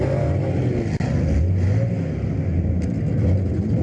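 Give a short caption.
Demolition derby car engines revving hard, their pitch rising and falling again and again, with sharp crashes of car-to-car hits now and then.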